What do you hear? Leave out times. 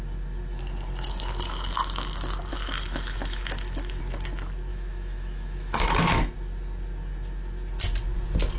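Kitchen sounds of making a hot drink.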